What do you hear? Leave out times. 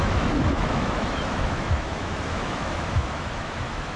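Small waves breaking and washing up a sandy beach, with wind buffeting the microphone.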